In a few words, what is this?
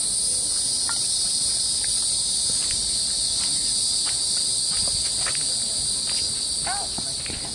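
insects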